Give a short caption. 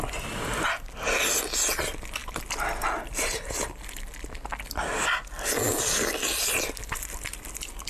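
Close-miked eating sounds: biting and chewing braised pig's trotters, with wet, sticky mouth clicks and smacks coming irregularly throughout.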